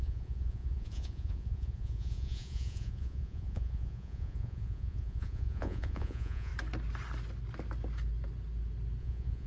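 Steady low rumble of running HVAC machinery in the air-handler cabinet, with a few light knocks and scrapes of filters and sheet-metal framing being handled about five and a half to seven and a half seconds in.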